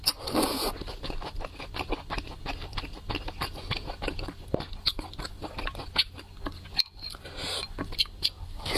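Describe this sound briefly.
Close-miked eating of pan-fried dumplings.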